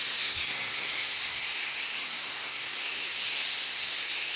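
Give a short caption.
Model freight train's container wagons rolling along the track: a steady hissing rush of small metal wheels on rails with scattered faint clicks.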